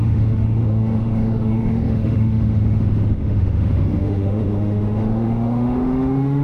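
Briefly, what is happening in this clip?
2023 Kawasaki Ninja ZX-4RR's 399 cc inline-four running through an SC Project aftermarket exhaust under way.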